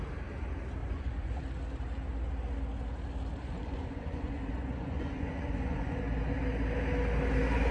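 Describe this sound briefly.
Diesel engines of a tracked excavator and a small bulldozer running under load.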